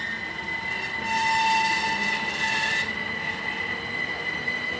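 Two coupled Class 387 electric multiple units pulling out of a station, running with a steady high whine. About a second in, a louder rushing hiss and an extra tone join for about two seconds, then ease off.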